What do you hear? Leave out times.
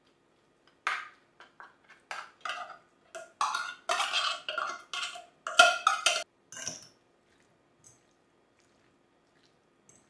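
Metal fork scraping and knocking inside an open tin can and against a glass bowl as tuna is emptied out.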